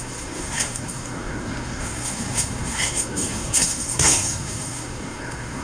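Hand-sewing a hair weft onto a wig cap: faint rustles and swishes of needle and thread being drawn through the cap and hair, with a few soft ticks and one sharper click about four seconds in.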